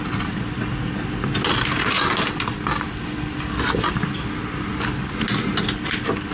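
Light clicks and taps from handling the stall warning computer's metal chassis and circuit boards as the unit is turned over, with a cluster about one and a half to two and a half seconds in and a few sharper clicks near the end.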